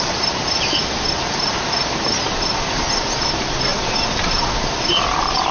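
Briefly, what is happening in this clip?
Steady insect chorus.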